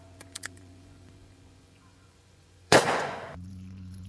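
A single shot from a Merwin Hulbert fourth model pocket revolver in .38 S&W, about three seconds in: a sharp crack that rings off over about half a second.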